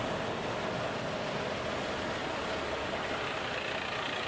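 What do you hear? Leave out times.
Diesel engine of a Scania P310 fire-rescue pumper, a 310-horsepower truck, running steadily and loudly as the truck moves slowly past at low speed.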